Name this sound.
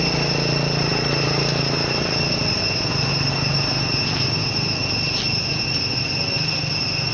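insect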